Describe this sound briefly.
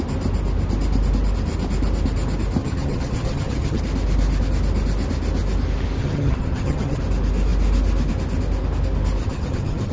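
Colored pencil rubbing across paper in rapid back-and-forth shading strokes, steady throughout.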